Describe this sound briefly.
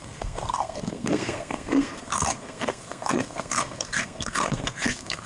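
A child making pretend chewing and munching noises with her mouth for a toy that is eating.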